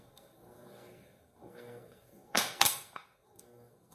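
Two sharp plastic clacks about a third of a second apart, a little over halfway in, as a small plastic cup is picked up and handled on the counter.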